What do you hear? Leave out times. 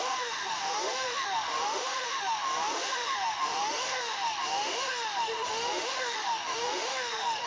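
Suzuki RP68 50cc racing motorcycle's twin-cylinder two-stroke engine being revved hard on the stand, the throttle blipped up and down again and again.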